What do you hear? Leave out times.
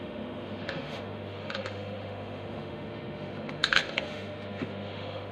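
A few light clicks and taps of drinking cups being handled on a tray.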